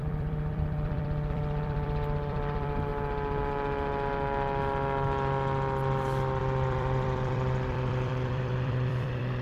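A low-flying aircraft passing by, a steady engine drone whose pitch slowly falls as it goes, dropping most around the middle.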